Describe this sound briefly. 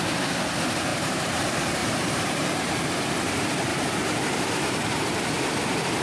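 Floodwater pouring over a dam spillway in a steady, loud rush.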